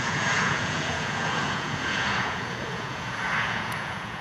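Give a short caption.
Twin-engine narrowbody jetliner at takeoff thrust on its takeoff roll.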